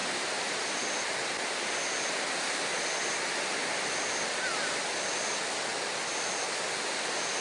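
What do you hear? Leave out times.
Steady wash of sea water and surf.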